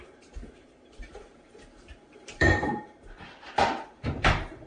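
Kitchenware clanking: three sharp knocks of dishes or utensils about a second apart, the first the loudest with a short ring.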